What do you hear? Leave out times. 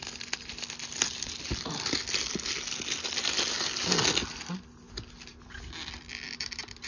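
Plastic shrink wrap crinkling and tearing as it is stripped off a VHS tape case.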